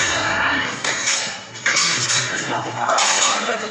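Metal spatulas chopping and scraping on the cold steel plate of an ice cream counter as fruit ice cream is mixed: a rapid, irregular metallic clatter with a sharper knock about two seconds in.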